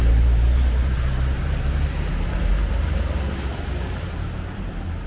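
Low rumble of a motor vehicle's engine passing on the street, loudest at first and fading away over several seconds, over general city traffic noise.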